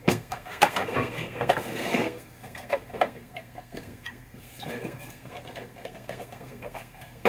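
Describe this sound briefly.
Scattered clicks, taps and light knocks from small metal pinball chime box parts being handled on a workbench while short silicone hose sleeves are pushed onto them by hand.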